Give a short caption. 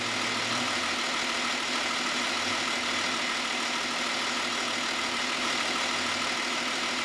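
Audi Q7's 3.0-litre V6 turbodiesel running steadily at idle while the freshly refilled Aisin 09D automatic gearbox warms up.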